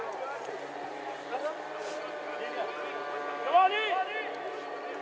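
Voices calling out and chattering across a football pitch, with one louder shout about three and a half seconds in.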